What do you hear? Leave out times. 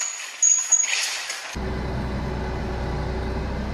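Metal clinks and knocks as a portable spray canister and its lance are handled.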